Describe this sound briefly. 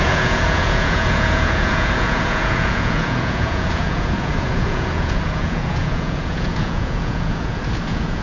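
City street traffic noise: a steady rumble of passing cars and engines.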